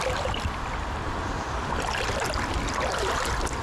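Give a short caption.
Shallow river water running steadily over stones, with a few light clicks and small splashes scattered through it.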